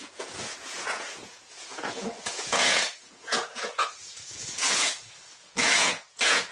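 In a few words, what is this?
packing tape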